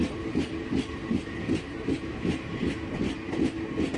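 Train running at speed, heard from aboard: the wheels click over the rail joints about three times a second over a steady running rumble.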